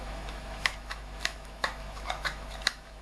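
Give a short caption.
A small plastic powder compact being handled.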